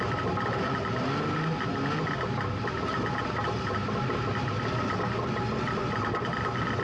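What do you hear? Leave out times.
Street stock race car's engine heard from inside the cabin, its pitch rising and falling in long cycles as it accelerates and backs off around the dirt oval. A steady high whine runs under it.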